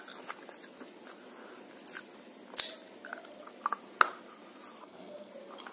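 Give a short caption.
Slate pencil dipped in red clay paste being bitten and chewed close to the microphone.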